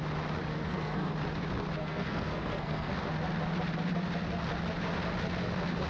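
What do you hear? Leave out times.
Sport motorcycle engine running steadily at highway cruising speed, heard onboard with heavy wind rush over the microphone.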